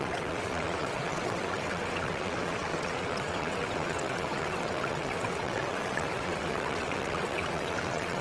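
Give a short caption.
Running water of a stream, a steady flowing sound with faint small splashes scattered through it.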